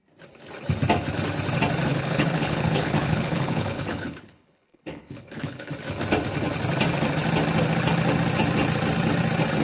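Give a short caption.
Sewing machine stitching darts into white apron fabric, running steadily in three bursts with brief stops between them as the cloth is repositioned.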